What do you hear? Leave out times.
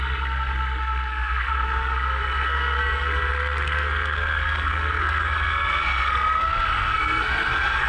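Motorcycle engine under way, pulling steadily over a low rumble.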